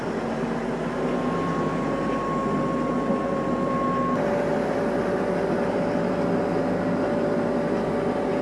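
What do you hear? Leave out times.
Tractor engine running.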